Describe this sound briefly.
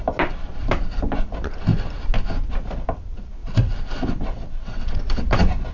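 A steel chisel paring the ends of glued wooden dowels flush with a board: irregular short slicing and scraping strokes of the blade across the wood.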